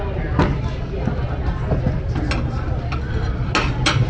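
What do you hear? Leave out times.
Plates, a platter and metal cutlery being moved about on a table.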